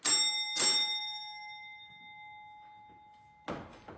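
Doorbell on an old wooden front door rung twice, about half a second apart, the metallic ring dying away over a couple of seconds. Near the end the door latch clicks as the door is opened.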